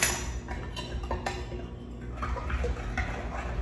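A spoon stirring a liquid mixture in a glass mixing bowl, clinking against the glass. The clinks are loudest in the first second or so, then fade to faint scraping and ticks.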